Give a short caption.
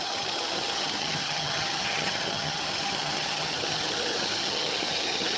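Sony Cyber-shot DSC-HX7V's lens zoom motor and image-stabiliser mechanism whirring, picked up loudly by its own built-in microphone with the mic hole blocked by a finger.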